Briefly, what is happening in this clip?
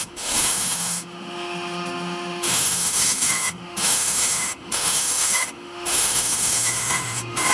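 Gouge cutting the inside of a sapele bowl spinning on a wood lathe: a harsh scraping hiss of the tool on the wood, broken off and restarted many times as the cut is taken in short passes.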